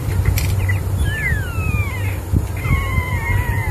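Two drawn-out animal calls, the first falling steeply in pitch, the second held and sliding slightly lower toward the end. Underneath are a steady low hum and a few small knocks of plastic toys being handled.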